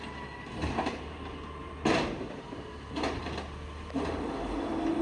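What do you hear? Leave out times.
Peterbilt 320 CNG garbage truck with an Amrep automated side-loader running while collecting carts, its engine humming under the whine of the hydraulic arm. Several sharp bangs ring out as carts are knocked against the hopper while being dumped.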